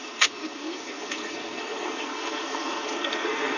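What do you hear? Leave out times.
Steady low hum inside a car's cabin.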